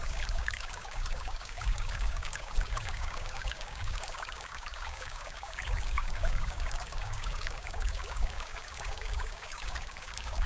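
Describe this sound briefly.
Shallow stream rushing and splashing over rocks and stones, a steady watery hiss over a low rumble that swells and fades unevenly.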